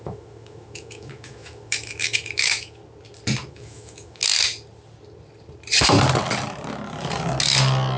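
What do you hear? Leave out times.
Two Beyblade spinning tops clattering against each other and the walls of a plastic stadium in bursts of sharp clicks.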